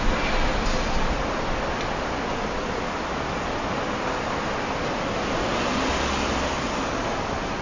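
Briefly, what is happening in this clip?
City street ambience: road traffic passing as a steady noise.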